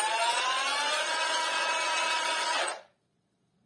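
Cheap Chinese cordless angle grinder running free without a disc: a rising whine as it spins up, then a steady high whine, and it stops almost at once near the three-second mark when the switch is released.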